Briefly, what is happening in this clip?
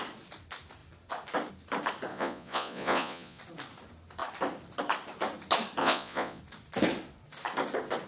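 Table tennis ball rallied back and forth: a long, quick run of sharp clicks as the celluloid ball is struck by the rubber bats and bounces on the table, echoing in a hall.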